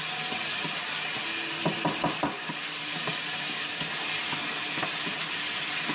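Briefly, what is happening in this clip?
Minced pork with shrimp paste sizzling in a hot pan as it is stir-fried, a wooden spatula scraping and knocking against the pan.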